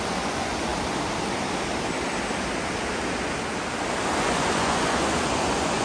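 Water rushing steadily over a low river weir, a little louder from about four seconds in.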